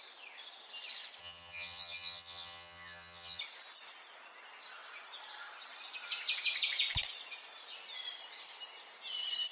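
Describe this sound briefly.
Birds chirping and twittering in the background in quick, busy phrases.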